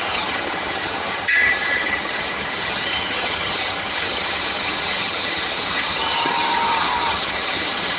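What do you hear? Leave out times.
Sheep in a grazing flock bleating several times.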